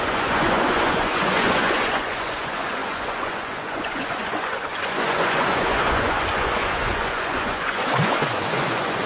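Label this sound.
ocean waves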